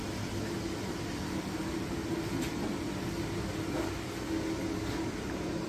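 Steady low mechanical hum with a few faint clicks.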